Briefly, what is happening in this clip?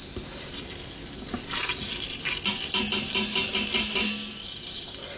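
Butter sizzling in the Instant Pot's stainless inner pot on sauté, with a utensil scraping over the bottom in short bursts, loosening the browned bits of chicken.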